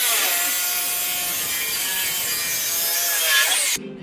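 Abrasive chop saw cutting through exhaust pipe: a harsh grinding hiss over the motor's whine, which sags as the wheel bites into the pipe and rises again near the end. It cuts off abruptly about four seconds in, followed by a sharp clack.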